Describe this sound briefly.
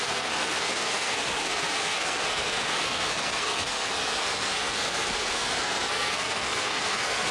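Storm-driven lake waves breaking on the shore in a strong gale: a steady, unbroken rush of surf and wind.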